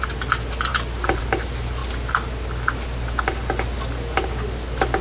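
Irregular light clicks and taps of a small hand tool working at a spinning reel's metal shaft and collar, as the collar and bushing are worked loose. The sharpest click comes about two seconds in.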